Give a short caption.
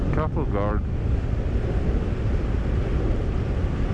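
Steady wind buffeting the microphone over the running engine and tyre noise of a BMW R1200RS boxer-twin motorcycle cruising at constant speed on a chip-seal road.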